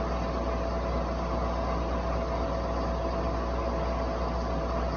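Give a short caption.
Steady machine hum: one held mid-pitched tone over an even low rumble.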